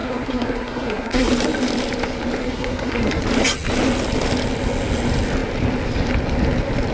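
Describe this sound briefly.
Bicycle riding noise: a steady tyre hum with wind rumble on the microphone and scattered small clicks and rattles from the bike.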